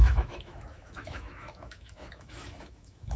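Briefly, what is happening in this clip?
An Alaskan Malamute and a golden retriever puppy play-fighting: scuffling.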